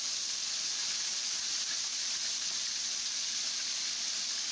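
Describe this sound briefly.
Marinated chicken pieces frying in hot cooking oil in a wok.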